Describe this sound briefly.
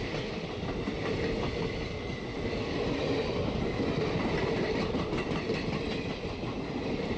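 ICF passenger coaches of an express train rolling past at speed, their steel wheels clattering over the rail joints in a steady rumble.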